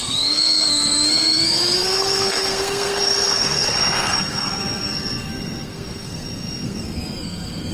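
Electric RC plane's brushless outrunner motor and propeller (FMS T-28 Trojan, 3015 KV1700) spooling up to a rising whine for the takeoff run, then holding a steady high whine that fades as the plane climbs away. A single sharp click comes about two seconds in, and near the end the pitch dips briefly and rises again as the throttle is eased and reopened.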